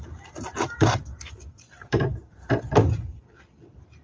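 Masking tape being peeled off fabric in an embroidery hoop, with hands handling the fabric: a few short, irregular rustling pulls.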